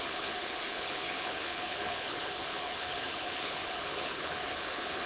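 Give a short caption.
Handheld hair dryer running steadily, blowing on long wet hair: a constant rush of air with one steady whine underneath.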